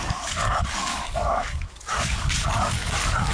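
A dog making short, repeated calls. Footsteps and rustling run underneath.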